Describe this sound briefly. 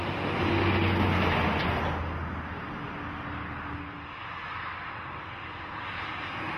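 Heavy diesel semi-trailer trucks and cars passing one after another on a highway, tyre noise and a low engine drone swelling and fading with each pass.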